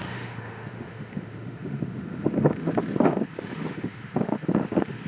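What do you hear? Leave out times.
Quad bike (ATV) engine running steadily at low speed, with people calling out, whooping and laughing over it.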